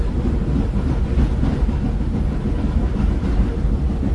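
MAX light-rail car running, heard from inside the passenger cabin: a steady low rumble with a faint steady hum.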